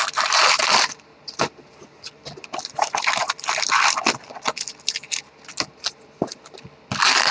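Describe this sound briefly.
Crinkling and tearing of packaging in irregular bursts with pauses between, as a sealed Bowman baseball card hobby box is unwrapped and opened.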